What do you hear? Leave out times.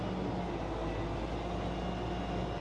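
Heavy tow truck's diesel engine running steadily.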